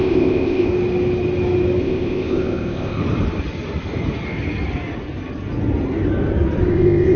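Roller coaster lift hill machinery running: a steady droning whine as a train is pulled up the GateKeeper's lift. It drops out about two and a half seconds in and comes back near the end, over general outdoor crowd and wind noise.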